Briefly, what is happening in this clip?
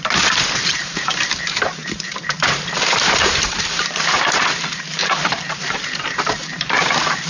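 Sticks and brush being pulled down onto a brush pile: irregular rustling and scraping with many sharp snaps and cracks, in several louder clusters.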